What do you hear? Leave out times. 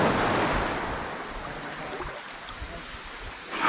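Small waves washing in the shallows, with wind on the microphone.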